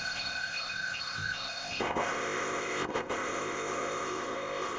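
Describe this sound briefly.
Narrow-gauge K-36 Mikado steam locomotive #489 hissing steam at a standstill, with a steady high whine alongside.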